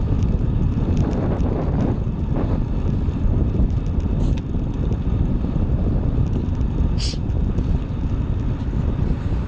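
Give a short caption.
Wind rushing over the microphone of a camera moving along a roadside cycle path, with car traffic passing on the road alongside.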